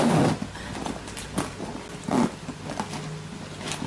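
Metal zipper of a Louis Vuitton Keepall 45 canvas travel bag being drawn closed. One loud zip comes at the start, followed by several shorter, quieter zips.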